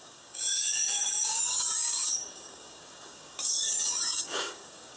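KitchenAid santoku's steel edge drawn along an Idahone ceramic honing rod with very light pressure, setting a micro bevel: two scraping strokes. The first starts about half a second in and lasts nearly two seconds, with a faint rising tone under it; the second, shorter one comes about three and a half seconds in.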